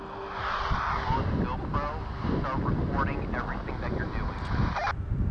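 A vehicle driving, with steady road and wind noise on the microphone and indistinct voices talking over it; the noise cuts off suddenly near the end.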